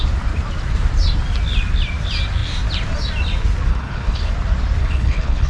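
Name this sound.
bird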